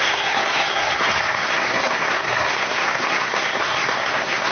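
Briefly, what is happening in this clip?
Audience applauding steadily and loudly.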